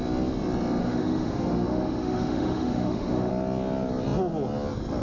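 Kawasaki Z125 Pro's 125 cc single-cylinder engine running at steady riding revs, heard from on the bike with wind rumble on the microphone. About four seconds in, the pitch changes briefly.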